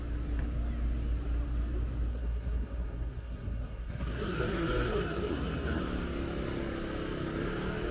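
Street traffic: a steady low rumble, with a motor vehicle's engine coming in loudly about halfway through and running on to the end.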